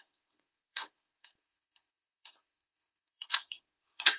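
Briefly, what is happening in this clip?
Eating sounds: about ten faint, sharp clicks and taps at uneven intervals, from a plastic fork scooping rice in a foam takeout box and from chewing.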